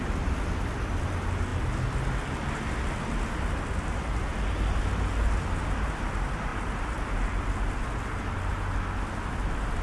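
Steady outdoor city-street ambience: a continuous low rumble with a hiss above it, the kind of noise given off by road traffic.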